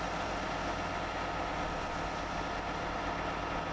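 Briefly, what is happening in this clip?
Heavy tow truck's diesel engine running steadily.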